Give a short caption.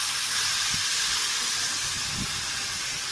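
Steady sizzling hiss from parotta frying on a hot griddle.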